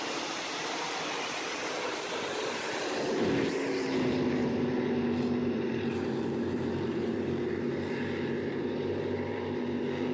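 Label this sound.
speedboat engine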